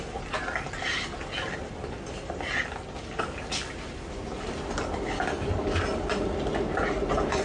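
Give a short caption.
A spoon stirring melting shea butter into oils in a stainless steel pot, with irregular light clinks and scrapes against the pot's side.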